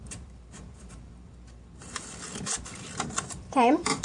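Scissors cutting paper: a few faint snips, then a steadier run of snipping from about halfway through.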